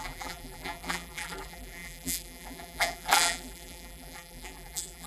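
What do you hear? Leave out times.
A scattered series of small clicks and taps from a BBurago 1:18 die-cast Range Rover Sport model being handled on a tabletop as its doors, bonnet and tailgate are opened by hand.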